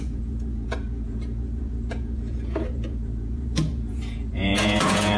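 Light, scattered clicks and taps of a metal wire whisk against a plastic blender jar as foam is skimmed off. Near the end comes a louder sharp knock together with a voice.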